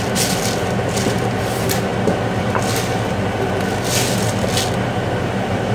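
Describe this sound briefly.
Kitchen handling sounds over a steady low hum.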